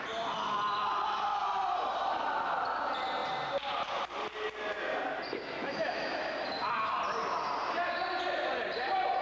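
Basketball bouncing on a hard gym floor, with a quick run of bounces about four seconds in, over indistinct voices echoing in a large hall.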